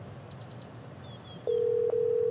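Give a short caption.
Telephone ringback tone.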